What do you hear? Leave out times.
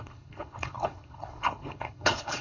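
Close-miked eating of a spicy salmon salad with rice noodles: wet chewing, lip smacks and mouth clicks in an irregular stream, with a few longer sucking noises as food is taken from the spoon.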